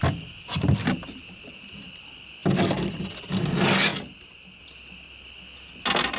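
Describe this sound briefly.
A steady, high-pitched insect drone underneath irregular loud knocks, clatters and rustles, which come in short clusters.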